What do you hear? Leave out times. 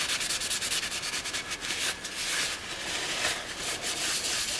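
Paper towel rubbed briskly over a small metal oil bottle in gloved hands.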